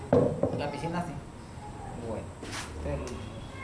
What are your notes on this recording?
El maestro artesano Eligio Rojas hace una baño en oro de unas piezas en plata